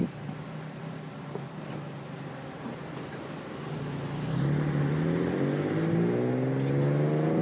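Car engine running quietly, then accelerating from about halfway through, its pitch rising steadily and its sound growing louder.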